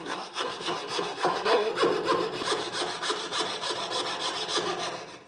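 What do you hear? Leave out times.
Coping saw cutting the curved scribe into the moulded end of a wooden skirting board for an internal corner joint.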